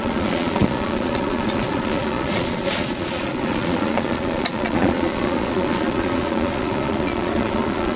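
Hot oil sizzling steadily in a wok as food fries in it, with a few sharp clicks of a metal ladle against the wok.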